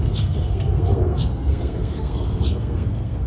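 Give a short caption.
Small birds chirping: short, high calls at irregular intervals over a steady low rumble.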